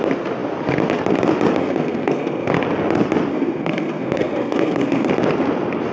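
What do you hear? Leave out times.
Aerial fireworks going off in a continuous barrage of many overlapping bangs and crackles, with no let-up.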